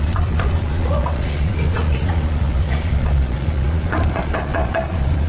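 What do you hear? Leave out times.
Wooden spoon stirring and scraping chopped onion, garlic and ginger frying in butter in a nonstick pan, with quiet sizzling over a steady low rumble.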